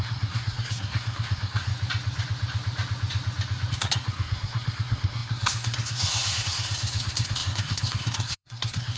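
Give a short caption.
A small engine idling steadily nearby, a low drone with a fast, even pulse.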